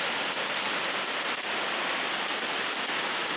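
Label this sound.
oil quench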